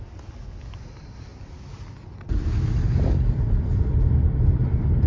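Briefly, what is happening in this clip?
Low, steady rumble of a Nissan car's engine and tyres heard from inside the cabin while driving.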